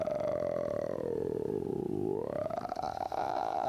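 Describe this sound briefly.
A man's voice in free vocal fry: a low, creaky rattle of the vocal folds held as one long sound.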